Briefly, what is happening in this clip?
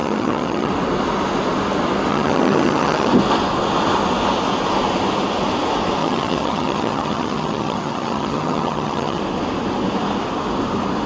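Steady rushing and sloshing of floodwater as a car drives through a flooded street, heard from inside the cabin, with a few soft thumps.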